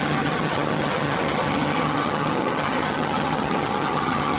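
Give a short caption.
Amphibious backhoe's engine running steadily as the machine moves through the river, a loud continuous mechanical noise with a steady hum.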